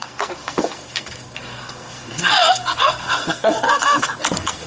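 A woman laughing heartily: a high, gasping burst about halfway through, then broken laughter. Two sharp knocks come in the first second.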